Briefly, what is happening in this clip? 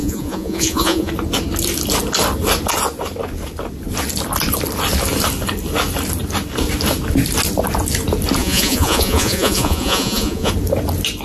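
Close-miked eating sounds of a person chewing and biting mouthfuls of mutton curry and rice eaten by hand, with frequent irregular sharp mouth clicks and smacks.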